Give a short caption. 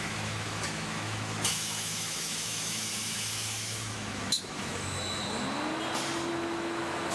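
Automated pallet conveyor and plastic pallet-hooding machine running.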